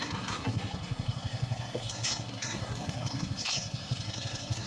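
Small engine of a concrete vibrator machine running steadily at idle with an even, fast pulse. A few sharp scrapes or knocks sound over it, the loudest about three seconds in.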